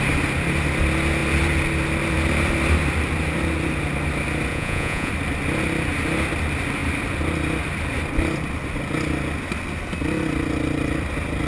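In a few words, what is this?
dirt bike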